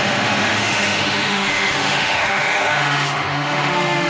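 Engines of several Bomber-class stock cars racing around a short oval, all running at once in a dense, steady drone whose pitches slide up and down as the cars pass.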